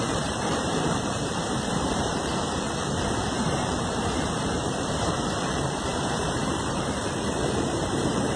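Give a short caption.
A waterfall in flood after hurricane rains, pouring with a loud, steady rush of noise.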